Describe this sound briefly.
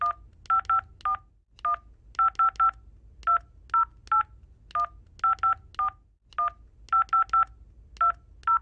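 Touch-tone (DTMF) telephone keypad tones: many short dialling beeps in quick runs, each beep two tones sounding together, with brief pauses between runs as digits are keyed in.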